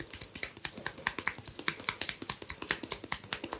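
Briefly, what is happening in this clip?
Hands working on a client's forehead and scalp during an ASMR head massage.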